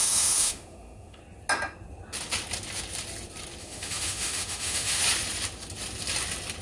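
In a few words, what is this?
frying ham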